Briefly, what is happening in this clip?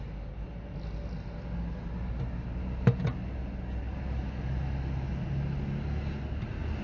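Street traffic.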